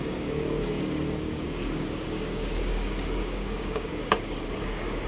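A steady low hum with a row of evenly spaced overtones, plus a single sharp click about four seconds in.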